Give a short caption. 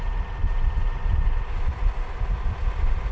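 Terex Commander digger derrick truck's engine running, with a faint steady whine over an irregular low rumble that rises and falls.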